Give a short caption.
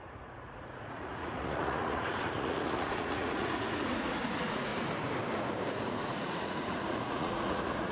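Boeing 737-800 airliner with CFM56 turbofans passing low overhead on final approach. The jet noise builds to a loud, steady level, with a high whine that falls in pitch as the aircraft goes over.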